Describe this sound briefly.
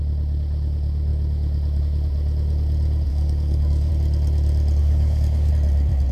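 A motor vehicle's engine running and drawing steadily closer, its low hum growing louder throughout.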